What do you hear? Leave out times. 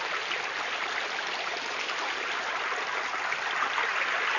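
Ambience field recording playing back as a steady noisy wash, with a narrow EQ boost swept through the upper mids.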